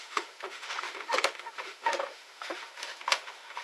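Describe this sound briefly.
Irregular small clicks, taps and rustles of hand-tool work on a cordless drill's plastic housing: a screwdriver driving the front nose-piece screws and the drill body being handled on the bench.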